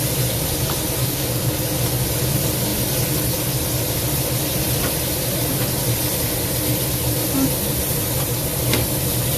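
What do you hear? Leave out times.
Crab pieces frying in a wok with a steady sizzle, over a steady low hum and a few faint clicks.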